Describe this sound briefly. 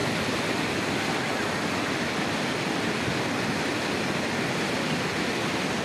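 The Ganga, here the glacial Bhagirathi river, rushing steadily in a dense, even wash of water noise.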